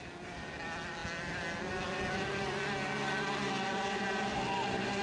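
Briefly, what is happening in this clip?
Several small 65/85cc flat-track racing motorcycles running hard together, their overlapping engine notes rising and falling as the riders work the throttle through the turns.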